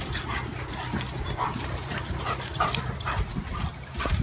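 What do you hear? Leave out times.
Two Doberman pinschers playing and chasing on grass: quick, uneven thuds and scuffles of their paws as they run and tussle.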